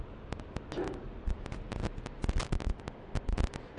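A run of sharp, irregular pops and crackles, some very loud, coming thickest about two and a half seconds in.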